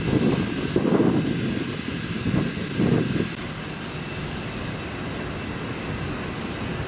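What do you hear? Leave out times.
Outdoor background noise with a steady hum.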